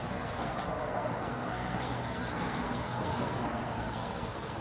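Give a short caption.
Birds chirping in rapid high series over a steady low city hum.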